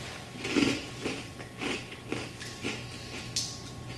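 A person biting into a sweet rice cracker and chewing it. A sharp crunch comes with the bite at the start, then faint chewing crunches about twice a second.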